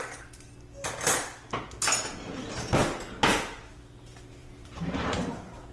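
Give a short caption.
Kitchen items being handled and set down on a granite countertop: a series of clinks and knocks.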